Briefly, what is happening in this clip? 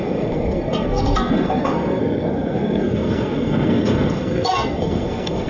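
Steady rush of a camp stove's flame under a cooking pot, with a few metal clinks of the pot, lid and spoon.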